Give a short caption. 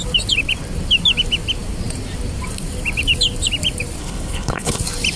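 Chicks and ducklings peeping in quick, high chirps, with a few rustles and knocks.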